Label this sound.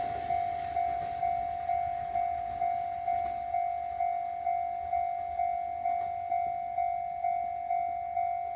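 crossing bell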